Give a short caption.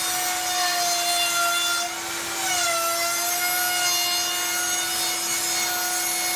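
Router running with a steady high hum.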